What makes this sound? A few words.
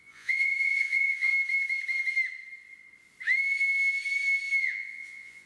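boatswain's whistle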